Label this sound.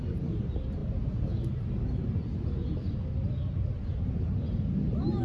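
kitten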